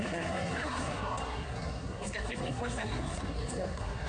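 A volleyball bounced on the hardwood gym floor several times in the second half, as a server does before serving, over echoing voices in the gym.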